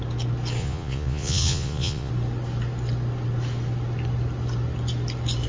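Several people chewing crunchy bacon-flavoured snack sticks: scattered irregular crunches, with a denser burst of crunching just before one and a half seconds in, over a steady low hum.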